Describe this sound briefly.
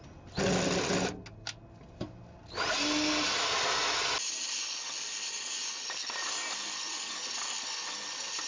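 Electric drill with a sanding attachment scouring a rusty steel truck frame: two short bursts.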